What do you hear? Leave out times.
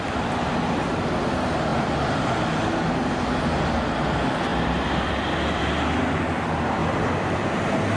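A convoy of cars and SUVs driving past on a road, with engine and tyre noise throughout.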